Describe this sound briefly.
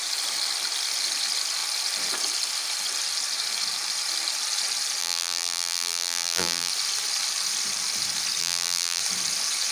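Masala-coated fish pieces shallow-frying in a little oil on a tawa: a steady sizzle.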